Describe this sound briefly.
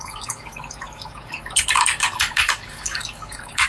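Clicky blue-switch keys of an HP GK100 mechanical keyboard being pressed in quick runs of clicks, with short pauses between the runs.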